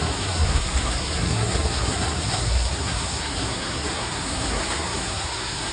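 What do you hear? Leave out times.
Heavy thunderstorm rain pouring down steadily.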